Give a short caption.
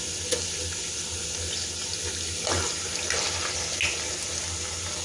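Marinated chicken pieces going into a steel pot of frying onion-tomato masala and being stirred with a wooden spatula: a low steady sizzle, broken by about six short knocks of the spatula and bowl against the pot.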